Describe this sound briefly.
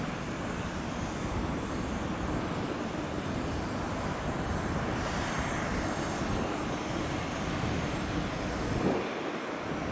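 Boeing 787-8 Dreamliner's twin jet engines running at taxi power as the airliner taxis by, a steady rushing jet noise.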